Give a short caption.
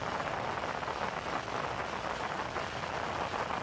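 Motorcycle ridden at road speed, heard from on board: wind rushing over the microphone with the engine note underneath, its pitch rising and falling a little.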